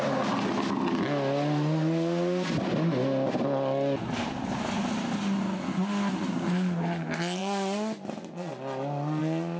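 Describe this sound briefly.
Subaru Legacy rally car's flat-four engine accelerating hard through the gears, its pitch climbing and dropping back at each shift, with throttle blips on braking as it passes close several times.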